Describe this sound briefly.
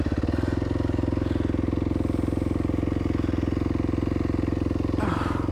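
Yamaha WR450F's single-cylinder four-stroke engine running at steady revs as the dirt bike is ridden.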